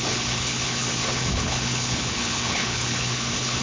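Beef steak searing in butter in a hot pan, with a steady sizzle.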